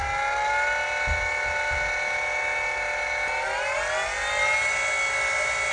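Molar X2 electric coffee grinder's slow-turning motor running with a steady whine at its lowest speed, 40 RPM. The pitch steps up about three and a half seconds in and again near the end as the speed is switched higher.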